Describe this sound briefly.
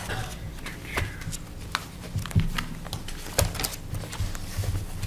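Paper rustling and pages being turned on a meeting table, with scattered clicks and a few thumps against the table, over a steady low hum.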